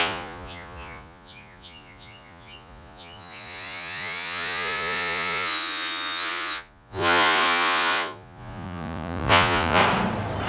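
Cordless drill driving a bolt into a trailer's steel frame, running in two bursts that each spin up in a rising whine. About nine and a half seconds in, a few sharp clatters of tools being set down on the metal deck.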